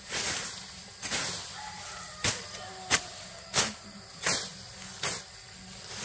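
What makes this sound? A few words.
machete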